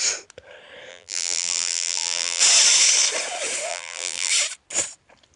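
A person's forceful breath noise: a short puff, then a long hissing blow of air lasting about three seconds that fades out, and another short puff near the end.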